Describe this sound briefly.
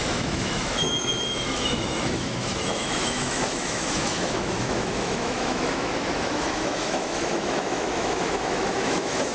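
R-32 subway train pulling out of an underground station, its running noise steady and loud as the cars move past and gather speed.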